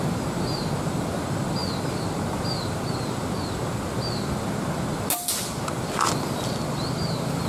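An air rifle fires a single 4.5 mm pellet with a sharp crack about five seconds in. A second sharp crack with a brief ring follows about a second later, and a few light clicks come near the end. Over a steady outdoor background, a small bird gives short falling chirps about once a second.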